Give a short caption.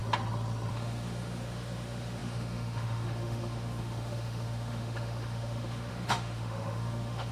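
JCB 3DX backhoe loader's diesel engine running steadily under load while the backhoe digs and loads sand.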